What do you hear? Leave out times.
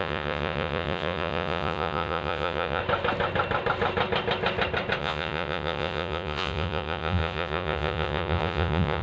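An engine running steadily with a fast, even beat.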